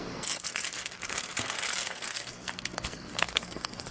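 Plastic pouch of wet pet food crinkling as it is handled and squeezed out by hand, a dense run of crackles starting about half a second in.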